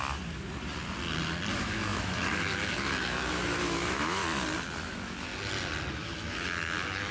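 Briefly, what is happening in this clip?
Several motocross bikes racing, their engines revving up and dropping back in overlapping rising and falling whines as the riders work the throttle through the corners.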